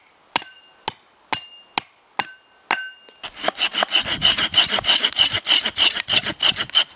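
Seven sharp knocks with a short ringing tone, about two a second, as the top of an upright wooden stick stuck in the ground is struck. About three seconds in they give way to a folding hand saw cutting through a branch with quick back-and-forth strokes, which stop shortly before the end.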